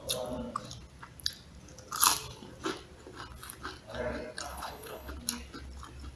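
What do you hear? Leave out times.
Close-up chewing and crunching of a mouthful of ayam geprek, crispy smashed fried chicken with rice, in irregular bites and wet mouth sounds.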